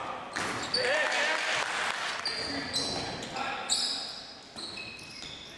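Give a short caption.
Indoor basketball game on a hardwood gym floor.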